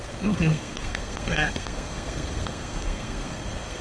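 Fishing rod and reel being worked while fighting a hooked fish: a quick run of five or six sharp clicks about a second in, and one fainter click later, over a steady hiss of wind and sea.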